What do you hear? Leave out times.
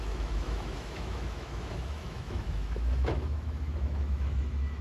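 SHACMAN dump truck unloading crushed stone: the rock slides out of the raised bed with a rushing sound over the steady low running of the diesel engine. The bed is lowered.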